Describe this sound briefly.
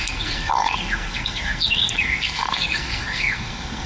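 A frog caught by a snake croaking strangely as it is swallowed alive, its vocal sac puffed up.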